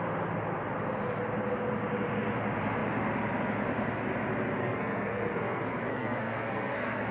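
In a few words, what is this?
ambient noise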